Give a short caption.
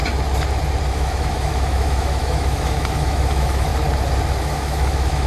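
Diesel railcar idling at a station platform, a steady low engine hum.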